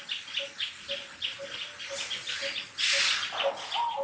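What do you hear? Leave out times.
Outdoor ambience of birds and insects calling.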